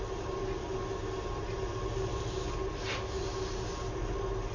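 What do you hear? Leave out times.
Steady electric hum of a luthier's heated bending iron running while a thin, wet padauk veneer is pressed against it by hand.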